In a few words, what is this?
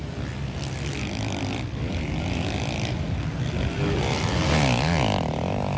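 dirt bike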